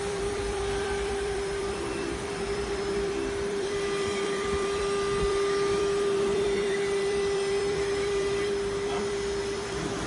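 Mini 6090 CNC router's electric spindle motor running at high speed with no cut, a steady high-pitched whine at one pitch.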